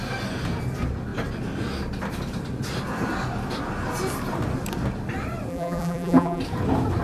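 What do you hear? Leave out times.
Train running heard from inside a passenger car: a steady rumble of wheels on the rails with scattered clicks. Indistinct voices come and go over it.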